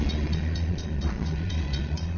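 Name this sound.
freight train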